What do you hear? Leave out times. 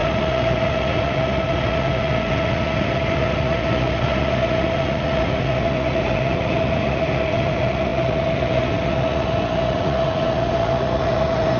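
Helicopter running steadily in flight: a constant whine over a low rumble, even in level throughout.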